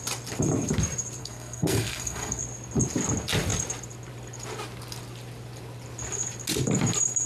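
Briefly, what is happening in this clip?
Cats leaping and landing on a carpeted floor while playing with a bird-on-a-stick wand toy: about a dozen irregular thumps and scuffles, some in quick clusters, with gaps between them.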